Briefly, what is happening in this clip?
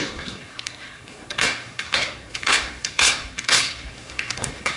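Hands slapping and knocking the body of an airsoft M4 AEG.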